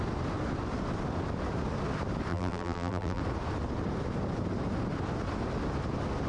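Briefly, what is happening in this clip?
Steady road noise of a car driving on a freeway: a constant low rumble of tyres and wind with no distinct tones or changes.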